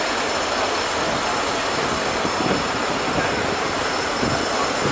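Steady, even roar of the railway breakdown crane's engine running while it works to lift a derailed coach.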